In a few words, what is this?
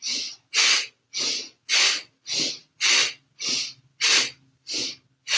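breathing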